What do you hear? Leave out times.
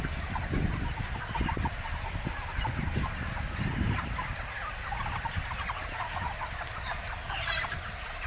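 A large flock of broiler chickens calling continuously, many short overlapping clucks blending into one steady chorus.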